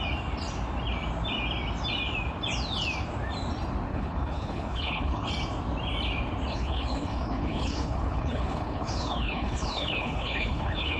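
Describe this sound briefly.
Several birds chirping and singing: sharp down-slurred calls and quick runs of short notes, over a steady low background rumble.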